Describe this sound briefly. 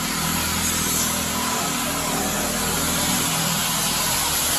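Advance SC750 walk-behind floor scrubber running while scrubbing, its motors giving a steady whine over a low hum.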